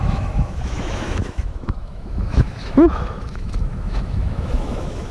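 Wind buffeting the microphone, with surf behind it. A sharp click comes about two and a half seconds in, then a short, loud, rising vocal sound from a person just after three seconds.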